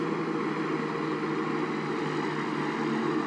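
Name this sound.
engine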